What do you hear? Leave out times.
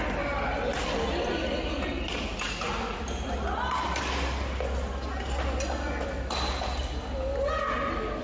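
Badminton rally in a large sports hall: sharp racket strikes on the shuttlecock come at irregular intervals, mixed with brief squeaks of court shoes, over the chatter of voices in the hall.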